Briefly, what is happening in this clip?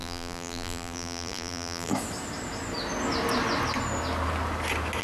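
Birds chirping in runs of quick, high chirps over a low background hum.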